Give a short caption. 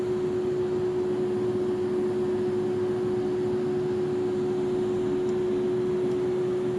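HAAS TM-1P vertical machining center running idle, a steady mechanical hum with one strong steady tone.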